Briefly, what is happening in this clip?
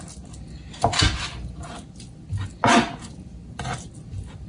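Chef's knife chopping raw lobster tail meat on a plastic cutting board.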